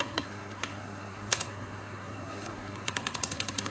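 Computer keyboard typing: a few scattered keystrokes, then a quick run of keystrokes from about three seconds in, over a low steady hum.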